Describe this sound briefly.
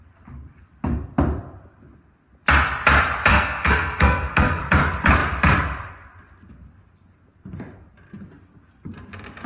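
Claw hammer driving nails into timber bracing on softwood roof trusses: a few separate blows.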